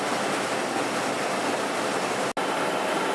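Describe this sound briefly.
Rebuilt Royal 333 machine, fitted for flame-sealing, running: a loud, steady mechanical noise with a few constant hums.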